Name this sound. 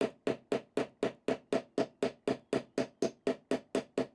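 hammer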